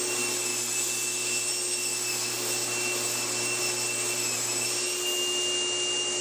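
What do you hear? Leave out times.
Table saw with a Micro-Kerf40 thin-kerf blade running steadily with a constant whine while ripping thin strips off a mahogany board, a hard wood that is difficult to cut.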